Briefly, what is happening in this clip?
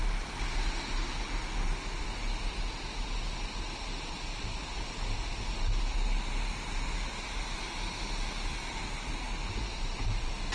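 Running water rushing steadily, with a fluctuating low rumble of wind on the microphone.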